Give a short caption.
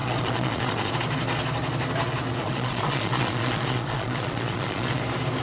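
Shaving brush face-lathering: the bristles scrub and swish lather over the cheeks and chin in a continuous rubbing, over a steady low hum.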